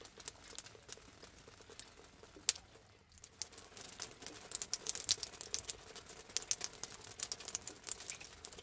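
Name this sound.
water drips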